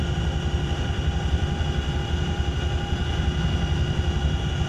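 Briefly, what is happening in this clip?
CH-47 Chinook tandem-rotor helicopter in flight: steady rotor and turbine engine noise with a constant whine over a deep rumble.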